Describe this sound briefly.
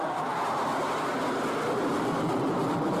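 A pair of F-4 Phantom II fighter jets flying past, their J79 turbojets making a loud, steady jet rush.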